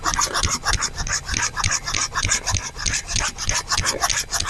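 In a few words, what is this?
knife on wood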